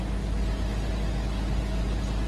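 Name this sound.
truck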